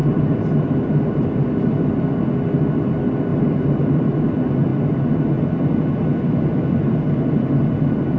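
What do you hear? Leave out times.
Steady drone inside a jet airliner's cabin at cruise: an even, low rush of engine and airflow noise with a few faint humming tones over it.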